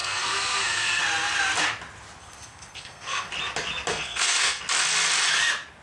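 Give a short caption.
Power drill pre-drilling screw holes in a wooden skirt.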